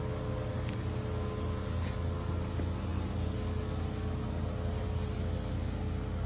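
Steady low mechanical hum with a few fixed tones, unchanging throughout.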